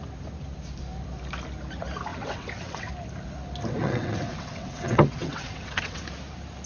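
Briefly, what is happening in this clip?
Wooden canoe paddle dipping and pulling through calm water, with trickling and dripping from the blade.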